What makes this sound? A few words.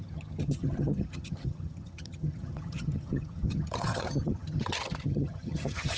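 putty knife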